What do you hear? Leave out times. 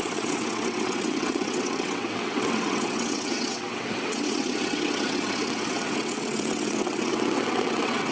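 DIAMANT 2000 mobile wood chipper running steadily while chipping conifer brush and treetops fed in by its crane grab: a constant mechanical din of engine and chipper.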